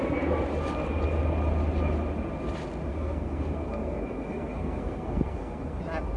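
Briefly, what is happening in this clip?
A distant engine droning steadily, its pitch drifting slowly up and down.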